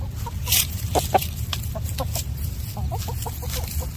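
Chickens clucking, a few short soft clucks about a second in and again near three seconds, with brief crackly rustles among dry leaves and a steady low rumble underneath.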